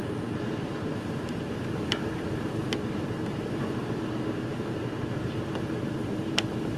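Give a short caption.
Steady low drone of a car ferry's engines heard on board while under way, with a constant hum and a few faint ticks.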